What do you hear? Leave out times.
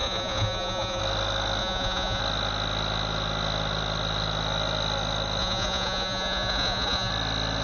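Ford 3610 tractor's three-cylinder diesel engine running steadily under heavy load, pulling an overloaded sugarcane trolley. A steady high whine sits over the engine note.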